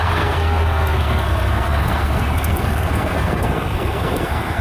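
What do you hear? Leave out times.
Komatsu GD625A motor grader's diesel engine running steadily under load as the grader moves with its blade cutting through grass and soil, with a whine that rises and falls above the engine note.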